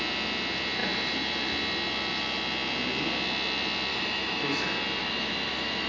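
UV flatbed printer running idle after a print: a steady machine hum with a constant high whine above it.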